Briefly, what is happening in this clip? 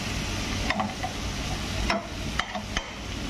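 Chicken and tomatoes sizzling in oil in a steel frying pan while a metal spoon stirs them, clinking and scraping against the pan several times. The tomatoes are breaking down in the fat to form the karahi gravy.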